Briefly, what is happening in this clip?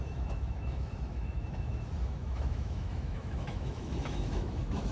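Freight train of boxcars rolling past.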